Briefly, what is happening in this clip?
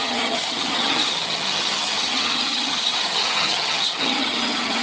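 Water jet spraying onto a scooter's bodywork during washing: a loud, steady hiss.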